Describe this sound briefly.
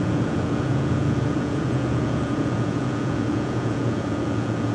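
Model 5T outdoor warning siren winding down: a steady mechanical whir with a low hum and a faint high tone.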